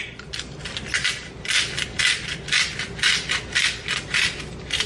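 Hand-twisted salt grinder grinding coarse pink salt crystals: a steady run of crunching clicks, about three a second, starting about a second in.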